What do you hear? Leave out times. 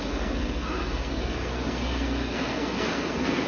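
Garden hose spraying a jet of water onto wet paving tiles.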